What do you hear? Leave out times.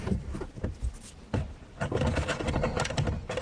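Screwdriver turning a screw in a plastic car dashboard: irregular clicking, rubbing and scraping of the tool on the screw and the plastic trim.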